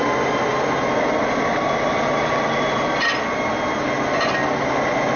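BL-class diesel-electric locomotive BL32 idling beside a second locomotive, a steady engine drone with a constant whine from its fans and auxiliaries. Two faint clicks come about three and four and a half seconds in.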